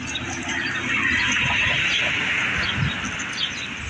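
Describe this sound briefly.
Street ambience.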